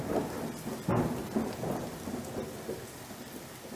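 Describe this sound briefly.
Thunder rolling over steady rain.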